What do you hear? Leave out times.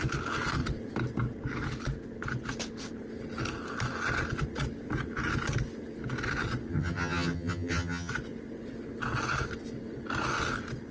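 Hand carving tools, a knife and a gouge, cutting and scraping into cottonwood bark: irregular short scratchy strokes.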